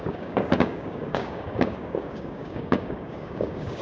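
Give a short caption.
Fireworks going off all across a city in a dense, unbroken barrage of overlapping bangs and crackles.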